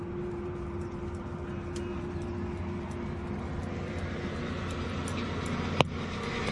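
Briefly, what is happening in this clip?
Road traffic: a steady engine hum.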